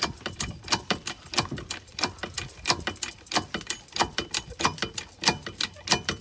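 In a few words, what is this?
jack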